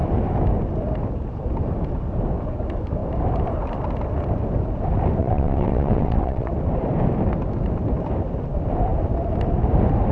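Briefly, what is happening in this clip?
Wind buffeting the microphone of an action camera on a moving mountain bike. Under it are the tyres rolling over dirt and loose stones and the bike rattling over the bumps.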